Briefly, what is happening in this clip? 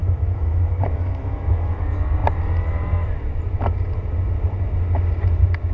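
Inside a car's cabin driving on a rain-soaked road: a steady low engine and tyre rumble.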